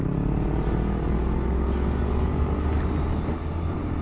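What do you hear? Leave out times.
Motorcycle engine accelerating.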